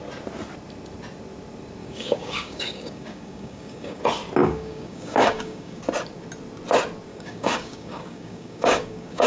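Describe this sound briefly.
Kitchen knife cutting peeled tomatoes on a wooden chopping board, each cut ending in a sharp knock of the blade on the board.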